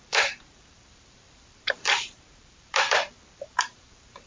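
About half a dozen sharp, short clicks or taps at irregular intervals, some in quick pairs, over an otherwise quiet background.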